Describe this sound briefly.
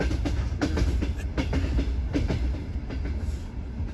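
Moving passenger train heard from inside the carriage.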